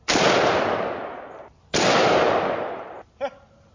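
Two rifle shots from an AR-15, about a second and a half apart. Each loud crack is followed by a long echo that fades over more than a second.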